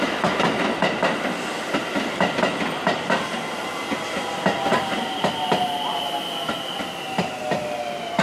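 Multi-car electric commuter train rolling along the tracks, its wheels clicking over rail joints and points, often in quick pairs, with a faint whine that falls slightly in pitch. It grows quieter as the last car passes near the end.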